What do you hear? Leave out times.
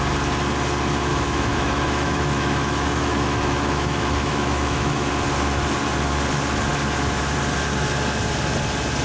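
Motorboat engine running steadily while the boat cruises on calm water, with wind and water noise.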